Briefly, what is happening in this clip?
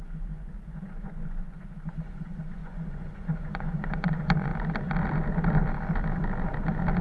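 Four-wheel-drive vehicle driving slowly along a muddy, rutted track, heard from a camera mounted on it: a steady low engine drone with tyre and body noise.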